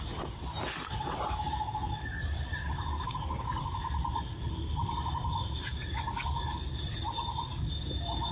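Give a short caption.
Forest ambience: a steady high insect drone with scattered soft clicks and rustles in leaf litter.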